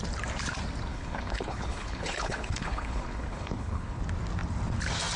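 Water splashing as a hooked smallmouth bass thrashes at the surface and is scooped into a landing net. The splashing gets louder near the end.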